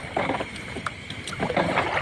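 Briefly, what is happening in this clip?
Wet gill net full of sardines being hauled by hand over a boat's gunwale: water splashing and dripping off the mesh, with irregular light knocks and rustles.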